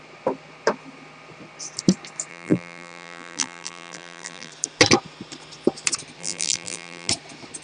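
Handling noise from a camera being picked up and turned to face a desk: irregular clicks, taps and knocks against its microphone, the loudest knock about four and a half seconds in.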